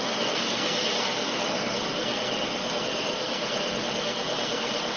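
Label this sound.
background hum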